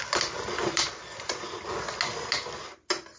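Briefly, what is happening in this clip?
A metal spoon stirring a thick, wet mixture in a ceramic bowl, scraping and clinking against the sides in two long spells with scattered clinks between.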